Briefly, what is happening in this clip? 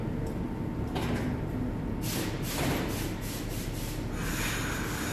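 R62A subway train standing at the platform with its doors open, its equipment giving a steady low hum.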